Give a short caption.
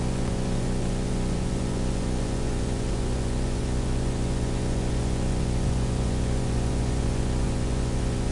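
Steady electrical hum with a faint hiss under it, unchanging throughout: mains hum and tape noise on a stretch of tape with no programme sound.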